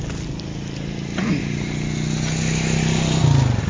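Motorcycle engine running as it passes close by, growing louder to a peak about three and a half seconds in.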